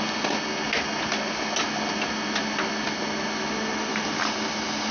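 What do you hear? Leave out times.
HP LaserJet 5M laser printer printing a configuration page: the mechanism runs with a steady whir and hum, with scattered sharp clicks.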